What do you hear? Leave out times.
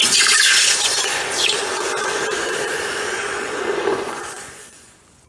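A hot, freshly cast aluminium ingot being quenched in a bucket of water. It hisses loudly with crackling.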